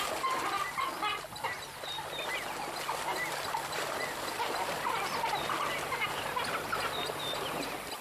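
African wild dogs twittering with many short, high, bird-like chirps while they splash and wrestle in shallow water.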